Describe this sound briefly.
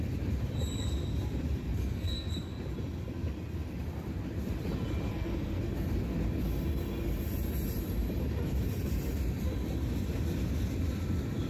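Freight train cars rolling past on the rails: a steady, loud rumble of wheels and car bodies, with a few brief high wheel squeals and short metallic clicks along the way.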